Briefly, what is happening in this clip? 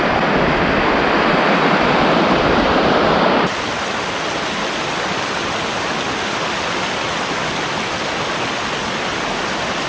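Shallow mountain stream rushing over a stony riffle, a steady wash of water.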